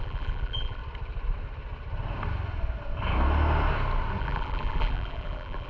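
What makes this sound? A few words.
motorcycle engine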